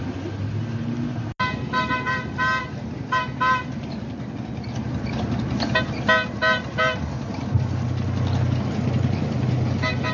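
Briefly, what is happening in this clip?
Short toots of a mini amusement-park train's horn, sounded in several bursts of two to four quick blasts as the train passes. Voices and general crowd noise continue underneath.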